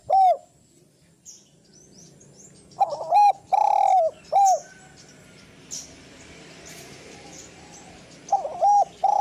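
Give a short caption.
Spotted dove cooing.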